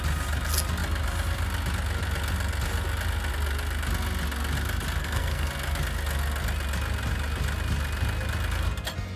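Snowmobile engine running at a steady low idle. The rumble stops abruptly near the end.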